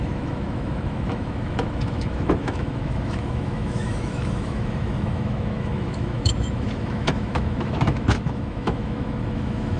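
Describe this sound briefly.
Clicks and knocks of a Toyota Prius's rear hatch and fold-down rear seats being worked by hand, a few short sharp ones spread out.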